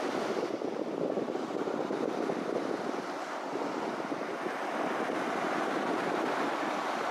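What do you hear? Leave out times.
Ocean surf washing up on a beach: a steady rush of breaking waves that swells and eases.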